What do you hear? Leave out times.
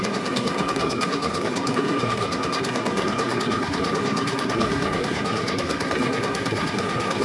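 Brother BP3600 embroidery machine sewing steadily at a fast, even stitch rate over a steady motor whine. It is running the tack-down line that fixes the patchwork fabric to the stabiliser in the hoop.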